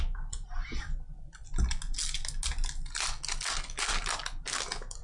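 A trading-card pack being torn open by hand, its wrapper crackling and rustling in a dense run of crisp snaps for about three seconds from roughly two seconds in, after a couple of soft knocks on the table.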